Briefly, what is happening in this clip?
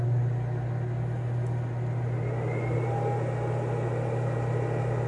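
Microwave oven running through a heating cycle: a steady low hum with a whirring, fan-like noise over it, drawing about 100 A from a 12 V lithium battery pack through an off-grid inverter.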